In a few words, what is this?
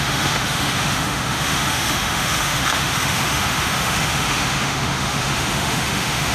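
chainsaw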